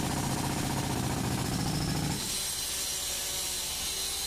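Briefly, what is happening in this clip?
Pneumatic jackhammer (concrete breaker), run on air from a tractor-driven compressor, hammering continuously into a concrete slab.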